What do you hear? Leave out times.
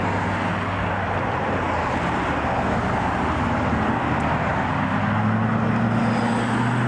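Road traffic passing on a multi-lane highway close by: steady tyre and engine noise.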